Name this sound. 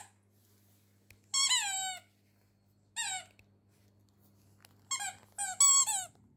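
squeaky toy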